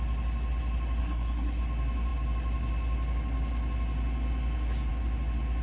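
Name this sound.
diesel engine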